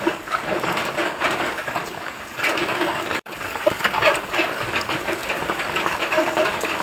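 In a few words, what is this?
frying fish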